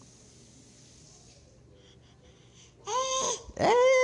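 Infant babbling: after a quiet stretch, two loud, high-pitched vocal calls about three seconds in, the second rising and then held.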